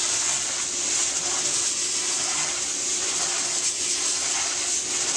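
Compressed air hissing steadily from a blowing wand swept across a rug's pile, driving out dry soil, with a faint steady hum underneath.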